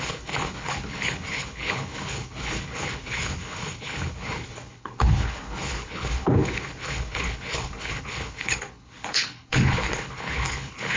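Paint roller rolled back and forth over a particleboard surface, spreading glue in repeated rubbing strokes, with a few louder knocks mixed in. The sound cuts off suddenly near the end.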